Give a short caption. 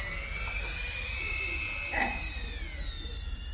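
DJI Avata drone's propellers whining, several pitches sliding slowly up and down together as the throttle changes.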